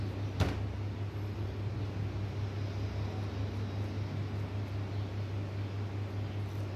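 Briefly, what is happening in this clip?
A steady low mechanical hum runs throughout.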